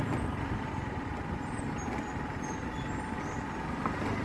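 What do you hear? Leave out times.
Steady low rumble of a running motor vehicle engine under an even hiss, with no breaks or distinct knocks.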